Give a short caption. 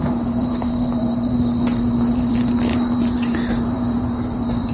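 Crickets trilling steadily in a faint evening insect chorus, over a low steady hum.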